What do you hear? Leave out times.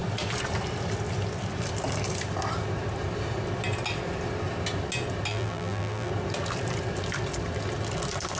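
Scattered light clinks and scrapes of metal utensils against a kazan as cooked noodles are fished out of boiling water with a colander, over a steady background hiss.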